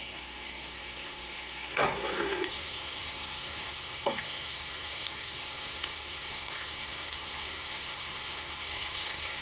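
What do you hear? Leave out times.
Sliced large green onions, chili powder and garlic sizzling in oil in a nonstick wok.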